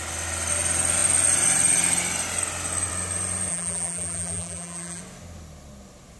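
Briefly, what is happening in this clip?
Diesel engine of a light truck heavily loaded with sugarcane pulling up a steep climb.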